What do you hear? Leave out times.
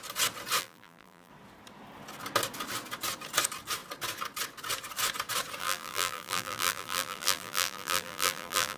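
Raw potatoes being grated on a stainless steel box grater.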